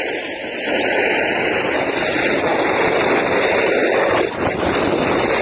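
Steady rushing wind noise on a phone microphone outdoors on a ski slope, swelling around three to four seconds in.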